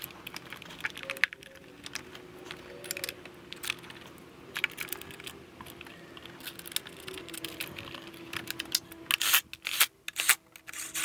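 Irregular plastic clicks and rattles as coil-on-plug ignition coils on a BMW E46 straight-six are unclipped, pulled and refitted, with the sharpest snaps near the end, over a faint steady hum.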